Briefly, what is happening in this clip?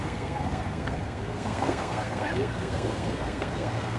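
Small waves washing onto a sandy beach.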